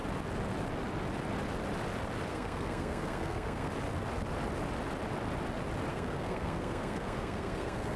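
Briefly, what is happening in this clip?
Quadcopter drone's motors and propellers whirring steadily and loudly, heard from the drone's own onboard camera, with wind noise on the microphone.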